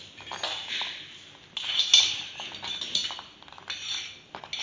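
Wooden spatula stirring thick millet sweet pongal in a metal pressure cooker pan, scraping and clinking against the pot in several uneven strokes.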